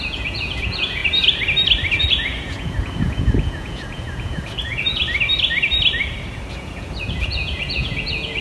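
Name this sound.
bird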